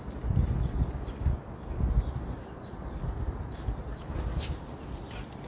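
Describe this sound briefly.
Walking footsteps and a husky's paws on a concrete footpath.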